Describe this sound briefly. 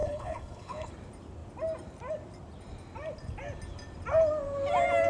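Beagle rabbit hounds baying on a rabbit's track.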